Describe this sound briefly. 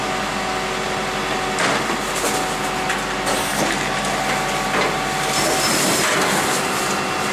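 Garbage truck engine and hydraulics running with a loud, steady hum while the rear lift tips a wheeled bin into the hopper.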